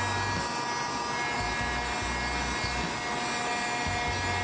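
A 2000-watt TOTAL heat gun running steadily: a fan whine with a few steady tones over a rush of air, and an on-and-off low rumble. It is heating faded plastic car trim to darken and restore it.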